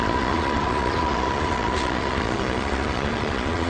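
Steady low rumble with a faint, steady high-pitched tone running through it; no distinct event stands out.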